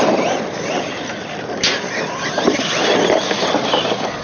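Radio-controlled monster trucks racing on a dirt track: their motors whine and tires scrabble, with a few sharp knocks partway through as a truck tumbles over.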